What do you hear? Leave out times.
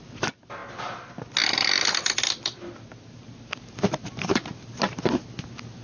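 Scattered clicks, knocks and scrapes of small hard objects being handled.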